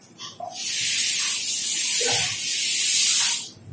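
Felt duster wiping a chalkboard: a steady hiss of rubbing that starts about a second in, swells in two long strokes and stops just before the end.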